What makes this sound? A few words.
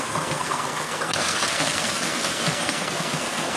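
running water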